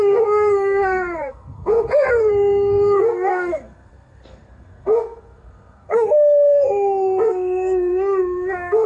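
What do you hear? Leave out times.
Alaskan Malamute howling.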